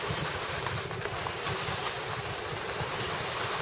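Skis sliding and scraping over soft, slushy spring snow during a fast descent, with wind rushing over the microphone: a steady, loud rush of noise.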